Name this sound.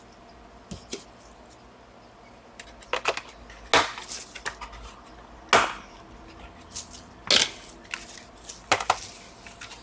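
laptop case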